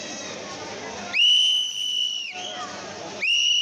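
A whistle blown twice, each a steady, high-pitched blast of about a second, loud over a crowd's chatter.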